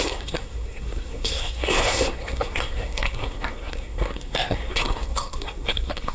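Close-miked eating sounds: a bite into a sauce-coated fried piece right at the start and another noisy bite about two seconds in, with wet chewing and many small mouth clicks between them.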